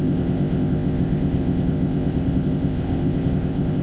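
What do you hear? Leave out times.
Airbus A319 cabin noise during the climb after takeoff: a steady, loud, low roar of jet engines and airflow, heard inside the cabin by the wing, unchanging throughout.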